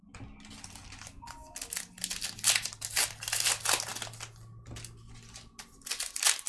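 Foil trading card pack wrapper crinkling and rustling in irregular bursts as the pack is torn open and handled.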